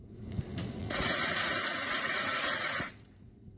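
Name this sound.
MIG welder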